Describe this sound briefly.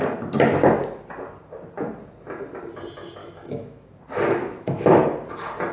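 Screwdriver prying at a 9-volt battery's metal casing.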